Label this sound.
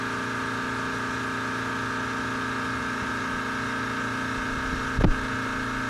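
microphone handling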